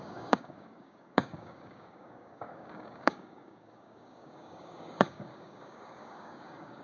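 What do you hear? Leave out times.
Aerial fireworks shells bursting: four sharp bangs.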